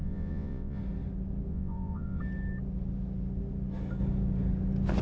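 Car engine idling with a steady low hum. About two seconds in, three short rising telephone tones, each a step higher than the last, the pattern of a phone network's error signal. A sudden loud knock comes just before the end.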